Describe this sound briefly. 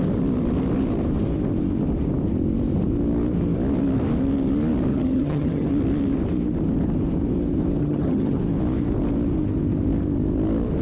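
KTM 500 EXC's single-cylinder four-stroke engine running hard at race speed.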